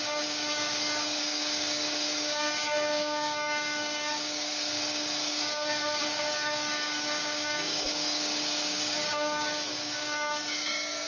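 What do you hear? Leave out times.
CNC router's spindle running with a steady, high whine as its bit carves a rounded relief into a wooden panel.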